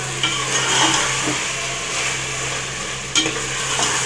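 Metal spoon stirring and scraping bitter gourd and mutton in a steel pot while they fry in oil, with a steady sizzle and a sharp clink of the spoon on the pot a little over three seconds in.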